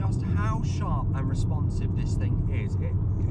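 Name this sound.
car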